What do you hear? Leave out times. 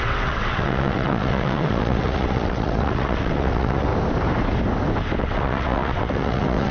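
Wind buffeting a chest-worn microphone over the steady rumble of street tyres on the road from a Wolf Warrior dual-motor electric scooter under way. The noise is continuous and even, with no engine note.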